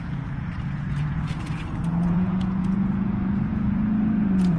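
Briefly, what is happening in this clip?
A road vehicle's engine.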